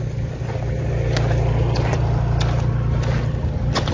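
A motor hums low and steady while water splashes and runs out of the slots of an 8-slot perforated corrugated drainage pipe near its inlet. A few small splashes stand out over the flow.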